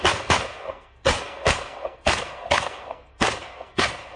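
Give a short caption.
Rapid handgun fire on a timed shooting stage.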